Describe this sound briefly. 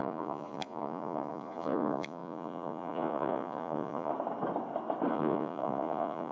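Many fireworks going off at once: a continuous rumble and crackle of rockets and firecrackers, with louder single bangs at irregular moments.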